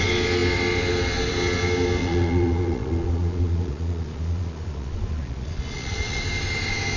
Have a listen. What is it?
Sound effects > Other
Bowing metal stairs with cello bow 5
atmospheric, eerie, effect, fx, horror